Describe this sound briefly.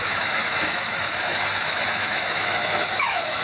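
Handheld hair dryer blowing steadily on a long-haired cat's wet coat.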